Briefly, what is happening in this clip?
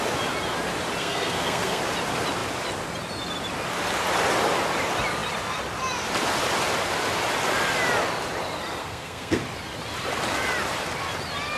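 Small waves washing onto a beach.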